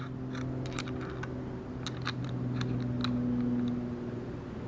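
About a dozen small metallic clicks and scrapes at irregular intervals, mostly in the first four seconds, as a 12-gram CO2 cartridge is loaded into a stock-class paintball pistol's grip and the grip cap is screwed on. A steady low hum runs beneath.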